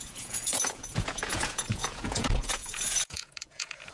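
Keys jangling with many irregular sharp clicks and a few dull thumps as someone gets into the driver's seat of a car; the engine is not running.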